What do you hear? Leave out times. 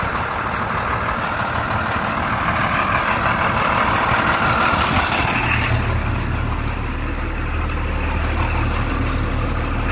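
IC school bus running.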